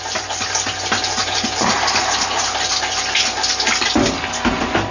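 Pink antifreeze pouring from a jug into the perforated basket of a top-loading washing machine, a steady splashing pour, with a couple of low bumps near the end.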